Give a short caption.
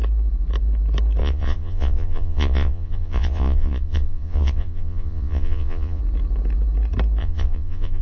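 Jeep 4x4 driving over a rough, rutted dirt road: a steady low rumble with frequent knocks and rattles as it jolts over the bumps and holes.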